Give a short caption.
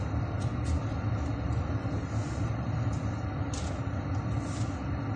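Road noise inside a moving car's cabin: a steady low rumble of engine and tyres, with a few faint light clicks.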